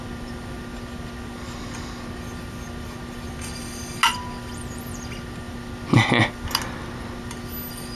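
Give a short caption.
Sharp metallic clicks and taps from fingers working the exposed actuator arm and platter of an opened Maxtor hard drive.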